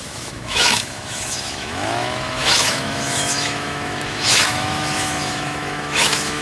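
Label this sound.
scythe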